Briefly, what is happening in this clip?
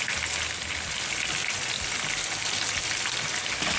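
Masala-marinated fish steaks sizzling steadily in hot oil over medium heat, with a few clicks of a metal slotted spoon against the pan as the pieces are turned.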